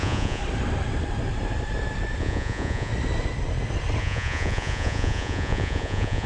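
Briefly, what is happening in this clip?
Electric go-kart motor whine that rises and falls in pitch several times as the kart speeds up down the straights and slows for corners, over a heavy low rumble from the chassis and air.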